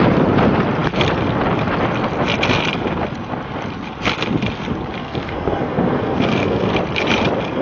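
Wind buffeting the microphone of a camera riding on a moving bicycle, over the steady rumble of the bike rolling on asphalt, with a single sharp click about half a second in.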